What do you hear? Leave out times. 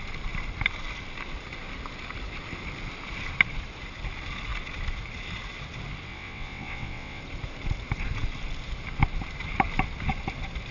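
Mountain bike descending a dirt singletrack: a steady low rumble of tyres rolling over dirt and wind on the microphone, broken by frequent sharp clicks and rattles from the bike jolting over bumps.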